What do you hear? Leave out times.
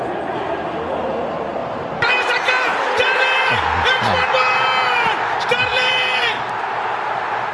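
Stadium crowd noise.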